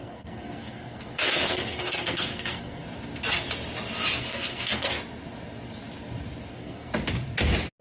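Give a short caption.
A metal baking sheet is slid onto a wire oven rack, scraping and rattling in two spells, the first the loudest.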